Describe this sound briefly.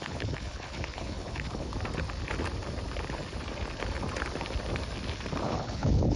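Bicycle tyres rolling over loose gravel, a steady crunching full of small irregular clicks, with wind noise on the microphone.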